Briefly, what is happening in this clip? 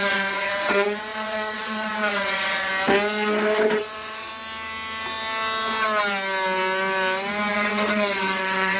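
Corded oscillating multi-tool fitted with a toothless knife blade, running as it trims cured closed-cell foam flush along a fiberglass stringer. Its whine wavers up and down in pitch and dips briefly a couple of times.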